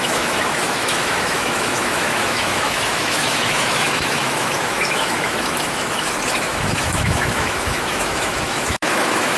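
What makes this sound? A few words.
rain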